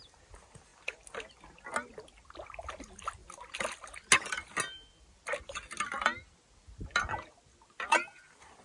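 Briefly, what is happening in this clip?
Lake water splashing and sloshing as a small shovel is dipped in and lifted out, in a run of short splashes and drips.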